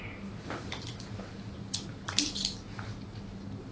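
A stethoscope being handled and readied: a few sharp clicks and rustles from about two seconds in, the loudest near the middle, over a steady low room hum.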